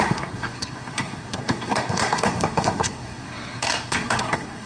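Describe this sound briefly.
Screwdriver working screws out of the sheet-metal chassis of a variable frequency drive: a run of irregular light metal clicks and clinks.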